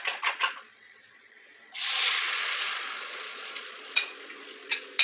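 A fork beating eggs against a glass bowl in quick clicks; then, about one and a half seconds in, a sudden loud sizzle as the beaten egg mixture hits the hot oil in the frying pan, slowly dying down, with a few clinks of the fork on the bowl near the end.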